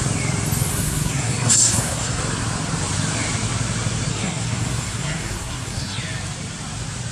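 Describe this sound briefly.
Outdoor ambience.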